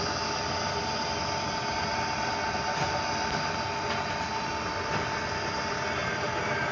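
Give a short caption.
Powermatic 1200 vertical drill press's three-phase motor switched on at the push-button.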